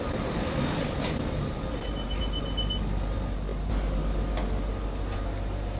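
Railway station and train noise: a general noisy hiss with scattered clicks, then a steady low train hum setting in about one and a half seconds in, with a single high beep lasting about a second at that point.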